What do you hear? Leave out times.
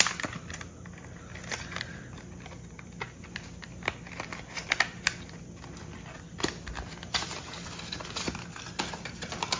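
Pokémon trading cards being handled and flicked through one by one: short crisp snaps and rustles of card stock, over a faint steady hum.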